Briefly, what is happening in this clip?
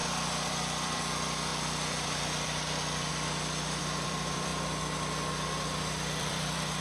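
John Deere 345 garden tractor's 18 HP Kawasaki liquid-cooled V-twin engine running steadily.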